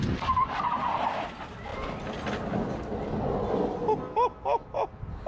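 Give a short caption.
Custom Club Car golf cart launching hard on concrete, its tyres skidding and squealing.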